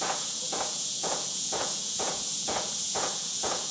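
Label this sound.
fishing reel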